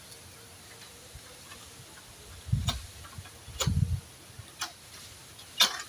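A long-poled sickle (egrek) chopping the frond stalks of a tall oil palm: four sharp knocks about a second apart, the first two with a dull thud.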